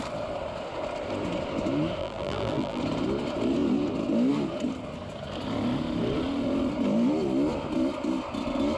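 Dirt bike engine running under load, its revs rising and falling again and again with the throttle over rough, rocky trail.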